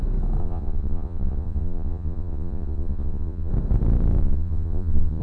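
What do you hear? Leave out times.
A car driving along at a steady pace, heard from inside the cabin: a continuous low rumble of engine and tyres on the road.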